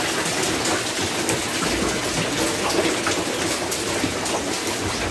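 Steady rain falling, with scattered raindrop taps. The sound cuts out for a split second near the end.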